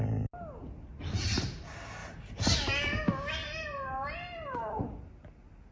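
Kittens meowing: a short meow about half a second in, then hissy bursts and a long, wavering meow that trails off about four and a half seconds in.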